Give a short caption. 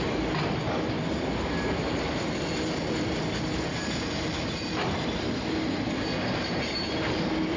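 Freight train of enclosed autorack cars rolling past at close range: a steady rumble of steel wheels on rail.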